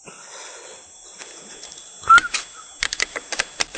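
Plastic battery cover on the underside of an Insignia clock radio being pressed and worked into place by hand: soft rubbing at first, a sharp click about two seconds in, then a run of quick, irregular plastic clicks and taps.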